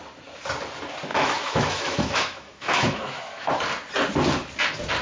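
A string of sharp clicks and knocks, about seven spread over a few seconds, from a plastic LED-fixture diffuser cover being picked up and handled.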